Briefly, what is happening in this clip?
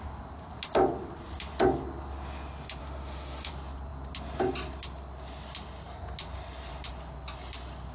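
Grease gun pumping grease into a PTO driveshaft fitting on a snowblower.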